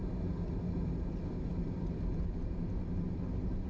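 Audi A6's 2.8-litre V6 engine and road noise heard inside the cabin while cruising at a steady speed: an even low drone with a steady hum and no change in revs.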